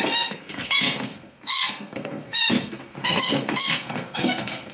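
Orange rubber pig squeaky toy squeaking as a Keeshond bites and squeezes it in its mouth: about seven loud, high squeaks at uneven intervals, some sliding in pitch.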